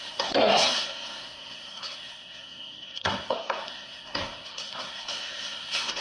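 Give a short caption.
Hardened Sculptamold scenery shell cracking as it is pried and broken off a pink foam block over dried primer.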